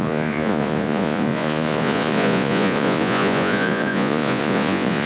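Roller coaster train running along its track: a steady loud rumble and rattle, with wind rushing over the microphone.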